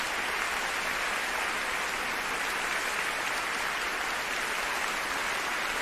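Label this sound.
applause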